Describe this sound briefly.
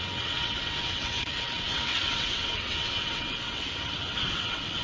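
Refrigerated boxcars of a long freight train rolling past.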